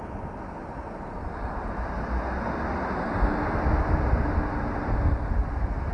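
Class 158 Sprinter diesel multiple unit approaching along the platform. Its running noise grows steadily louder, and a deep rumble comes in about halfway through.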